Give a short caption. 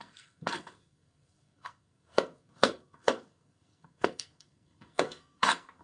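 Kitchen knife chopping cooking chocolate into small pieces on a plastic cutting board: irregular sharp knocks of the blade striking the board.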